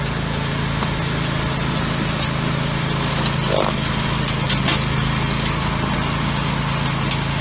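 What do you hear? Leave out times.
Grillo Climber 9.22 ride-on brush mower running steadily at working speed while cutting tall grass and weeds, with scattered sharp clicks and snaps of stems and debris struck by the cutter.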